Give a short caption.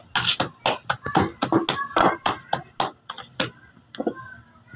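Roti dough being slapped flat between the palms by hand.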